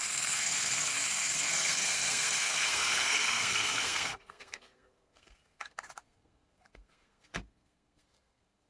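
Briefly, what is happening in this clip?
A 13 mm (half-inch) 45-degree bowl gouge taking finishing cuts on a spalted birch bowl blank spinning on a lathe.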